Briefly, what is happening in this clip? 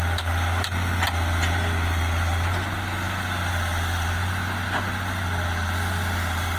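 Hitachi EX160 excavator's diesel engine running with a steady low drone, its sound dipping briefly a few times as it digs and swings. Stretches of fast, regular ticks run over the drone.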